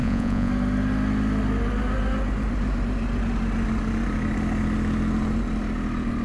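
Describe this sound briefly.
Triumph Tiger's three-cylinder engine running at low speed, heard from the saddle. Its pitch wavers and climbs as the bike pulls away.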